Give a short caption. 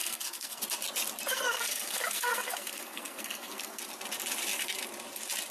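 Scissors cutting through the thin plastic wall of a soda bottle: a continuous run of small snips and crackles as the blades bite and the plastic flexes.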